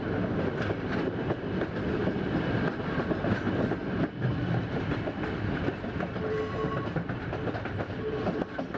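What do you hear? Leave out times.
Train running along the track, a steady rolling rumble with the clatter of wheels over the rails.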